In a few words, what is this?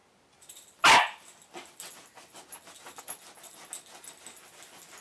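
dog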